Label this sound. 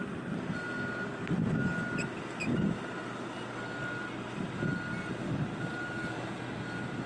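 backup alarm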